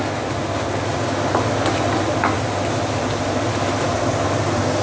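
Sambal chili paste sizzling steadily in oil in a stainless steel wok as it is slow-sautéed and stirred with a wooden spatula, with a couple of light spatula scrapes. A steady hum of a running range hood fan lies underneath.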